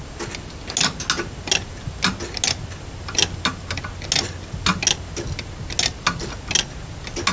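3D-printed plastic grasshopper escapement ticking as its pallet arms catch the escape-wheel teeth: sharp ticks a little more often than once a second, uneven in strength, with fainter clicks between.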